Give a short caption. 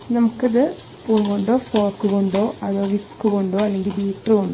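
A woman's voice talking.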